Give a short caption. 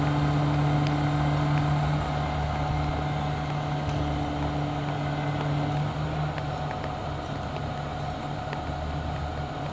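Diesel engine of a truck-mounted crane running steadily to power the crane as it lowers a tree trunk.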